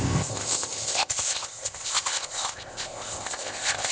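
Paper rustling as it is handled, with scattered light clicks and taps.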